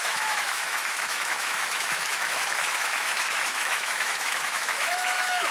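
Large audience applauding steadily at the close of a speech.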